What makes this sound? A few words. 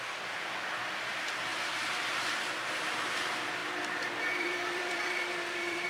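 vehicle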